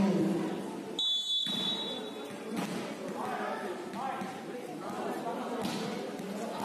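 A referee's whistle, one short blast about a second in, held for about half a second. Players and spectators talk and call out around it.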